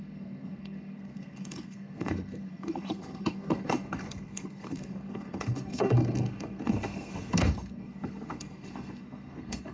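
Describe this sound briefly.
Fabric softener bottle and plastic washing machine detergent drawer being handled.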